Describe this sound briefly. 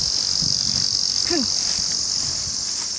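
Outdoor insect chorus: a steady, high-pitched chirring, with a low rumble underneath.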